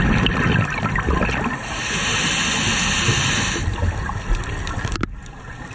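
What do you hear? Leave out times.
Scuba diver breathing through a regulator underwater.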